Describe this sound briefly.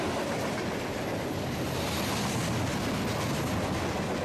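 Freight train rolling past at speed: a line of boxcars and tank cars, their steel wheels running over the rails in a loud, steady din.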